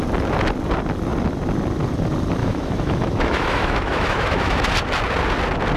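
Heavy wind buffeting on the camera microphone of a motorcycle at freeway speed, a steady rush over the low rumble of the 2022 Indian Chief Dark Horse's V-twin engine. The wind hiss grows stronger about three and a half seconds in.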